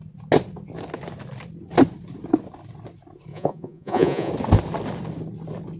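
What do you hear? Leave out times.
Irregular rustling and crunching from a person moving through undergrowth and dry palm debris close to the microphone, with a few sharp clicks in between.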